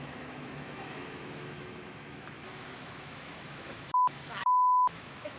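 Two beeps of a steady 1 kHz tone, a short one about four seconds in and a longer one half a second later. Each blanks out all other sound, like a censor bleep. Around them is a steady street background noise with a low hum.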